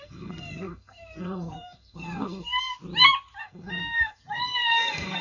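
Black and tan coonhound puppies whining and yipping as they wrestle: a string of short, high whines, several a second, with a few longer drawn-out whines in the second half.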